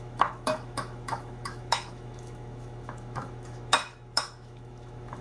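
A metal fork mashing oil-packed sardines in a ceramic bowl, its tines clinking and scraping against the bowl in irregular taps, with one louder clink a little past the middle.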